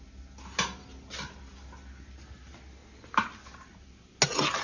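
A metal spatula clinking and scraping against a steel pan and bowl as food is scooped out: a few light knocks, then a louder scrape near the end.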